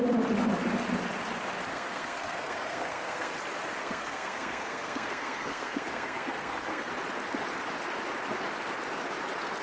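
Audience applauding: many hands clapping steadily in a dense, even patter.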